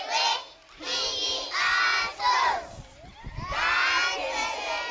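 A crowd of young schoolchildren shouting together in short phrases with brief breaks between them.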